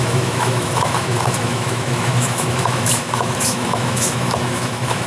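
Cloth being wiped over a woven plastic basket: light, scattered clicks and faint rubbing, a few ticks a second as it catches on the weave.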